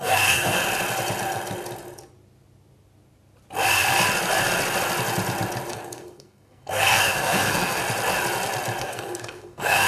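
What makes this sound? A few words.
sewing machine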